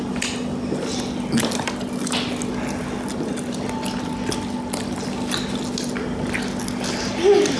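Close-up chewing and biting of crispy fried chicken, with small wet mouth clicks and smacks, over a steady low hum. A short hum of the voice near the end.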